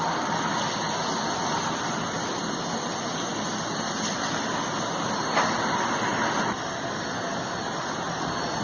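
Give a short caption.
Steady rushing noise of hurricane wind and rain, with no distinct tones or knocks.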